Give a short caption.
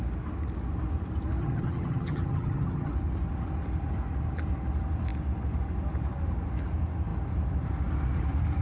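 Diesel locomotive engine running as it pulls a freight train slowly forward.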